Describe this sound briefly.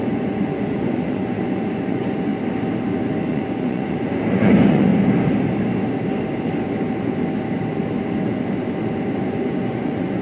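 Recycling truck's engine and loader-crane hydraulics running steadily with a faint steady whine while the crane lowers a steel recycling container into the truck bed.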